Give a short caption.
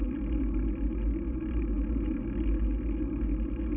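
Steady, loud, low rush of wind buffeting and tyre rumble picked up by a low-mounted GoPro on a bicycle rolling over asphalt.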